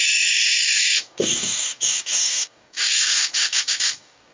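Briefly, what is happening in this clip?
Rubbing and scraping on a rusty metal bench grinder as it is handled. It comes as a series of short rough bursts with silent gaps between them.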